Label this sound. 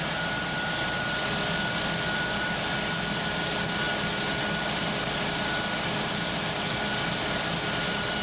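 fire engine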